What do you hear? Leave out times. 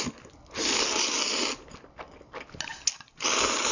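Close-miked eating of noodles.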